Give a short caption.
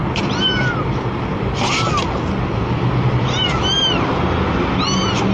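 Very young kittens mewing.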